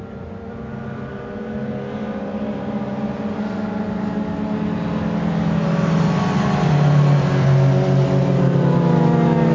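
A pack of racing motorcycles at full throttle, several engines revving and accelerating at different pitches at once. It grows louder through the first half and is loudest about two-thirds of the way in.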